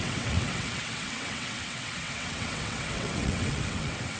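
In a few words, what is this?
thunderstorm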